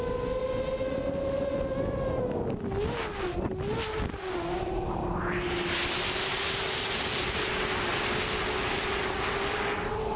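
Six Cobra CM2208 2000kv brushless motors spinning 6-inch props on a racing hexacopter, a steady buzzing whine whose pitch wobbles and dips about two and a half to three and a half seconds in as the throttle changes. From about four and a half seconds in, a loud rush of wind over the onboard camera's microphone joins the motor whine, which holds at a lower pitch as the craft dives toward the field.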